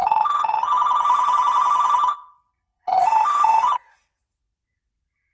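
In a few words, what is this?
ringtone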